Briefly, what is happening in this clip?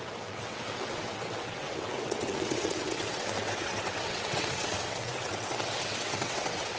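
HO-scale model train, a Fleischmann class 39 steam locomotive pulling its coaches, running along the track with a steady rattle of wheels on rails.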